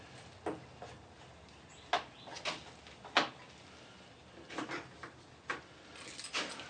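Hand tools and small metal parts clicking and knocking, with a dozen or so separate short strikes spread out irregularly, as the carburetor and throttle linkage of a mini bike are taken apart.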